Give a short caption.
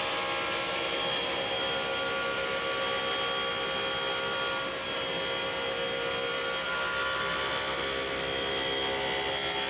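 Table saw ripping a 1-inch-thick maple board with a Forrest Woodworker blade.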